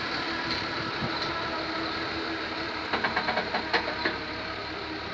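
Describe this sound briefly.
Diesel engine of a Fiat Agri 980 DT tractor running steadily while it works a loader, growing fainter as the tractor moves away.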